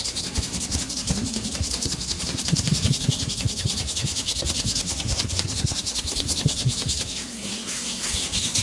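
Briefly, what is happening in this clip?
Fingertips rubbing quickly over the skin of a man's neck and jaw during a massage, a dense scratchy rubbing.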